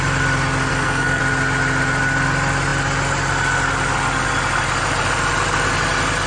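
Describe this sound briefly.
BMW Z3's inline-six engine idling steadily with the bonnet open.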